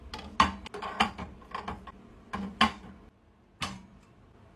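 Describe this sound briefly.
Skincare bottles of plastic and glass being picked up and set down on organizer shelves, giving sharp clicks and knocks.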